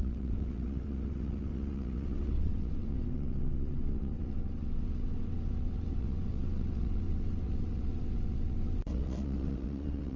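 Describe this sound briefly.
A bus engine with a ZF automatic gearbox, heard from on board while the bus is under way. The engine runs steadily.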